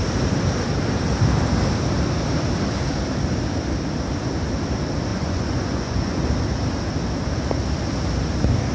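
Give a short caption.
Rough sea breaking in heavy surf: a steady wash of breaking waves with a few brief louder surges.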